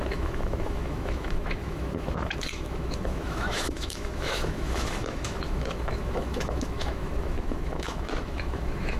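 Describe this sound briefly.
Close-miked eating on a clip-on microphone: biting and chewing a cream-filled puff pastry, with scattered sharp clicks and crackles from the crust and mouth throughout.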